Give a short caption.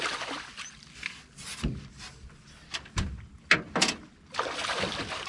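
Water splashing at the side of a small boat as a smallmouth bass is brought into a landing net, with several dull knocks against the hull.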